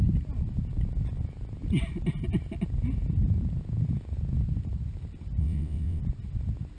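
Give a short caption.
A ridden horse's hooves on a forest track, under a low, uneven rumble of movement noise on the microphone.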